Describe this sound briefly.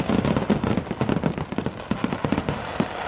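Kerala vedikettu fireworks display.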